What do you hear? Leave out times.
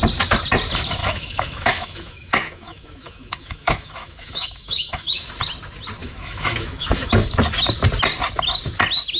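Hand-forged 5160 spring-steel chef knife cutting and chopping raw rib meat and bone on a wooden cutting board: scattered sharp knocks, some in quick runs of three or four. Birds chirp in short repeated phrases in the background.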